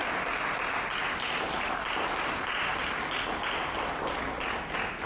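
Audience applauding: many people clapping together, tapering off slightly near the end.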